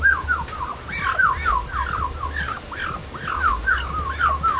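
Female Muscovy duck giving a run of short, falling chirps, about four a second.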